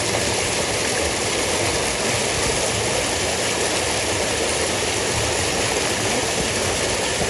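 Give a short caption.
Rushing river water pouring over a rock ledge into a churning pool, a steady, even rush.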